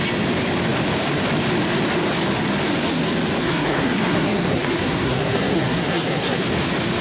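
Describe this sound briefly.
Loaded coal cars of a freight train rolling steadily past on steel rails, an even, unbroken wheel-on-rail noise.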